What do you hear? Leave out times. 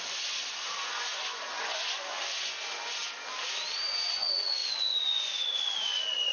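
Fireworks castillo burning: its spinning pinwheels hiss and crackle steadily.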